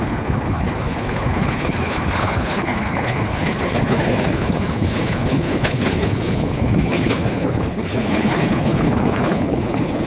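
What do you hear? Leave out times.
Toronto Rocket subway train passing close by on open-air track, a steady rumble with a rhythmic clickety-clack of wheels over the switches and rail joints, and some wheel squeal.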